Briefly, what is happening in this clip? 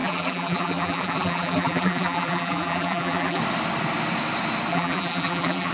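Diesel engines of a Kenworth T800 semi truck and a farm tractor running steadily as the tractor's high-dump wagon is worked alongside the truck.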